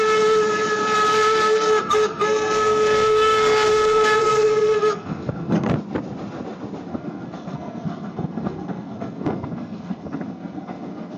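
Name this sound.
steam whistle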